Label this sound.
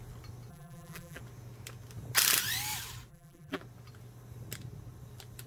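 cordless screwdriver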